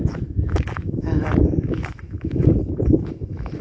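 Footsteps on a gravel dirt path, with wind rumbling on the microphone; a brief spoken "um" about a second in.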